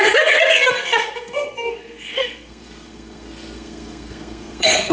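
A woman laughing and giggling for about two seconds, then a single sharp clink of glass near the end.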